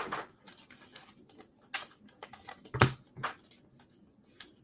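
Computer keyboard typing: irregular runs of key clicks, with one louder knock about three seconds in.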